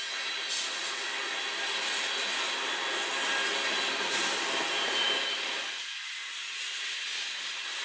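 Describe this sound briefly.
Freight cars of a long manifest train rolling past: steel wheels running and clattering over the rails, with thin, steady high-pitched squeals from the wheels on the rails.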